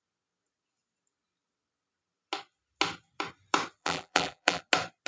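Knife cutting through caramel-glazed French toast on a ceramic dish: a quick run of about a dozen short strokes, roughly three a second, starting about halfway through.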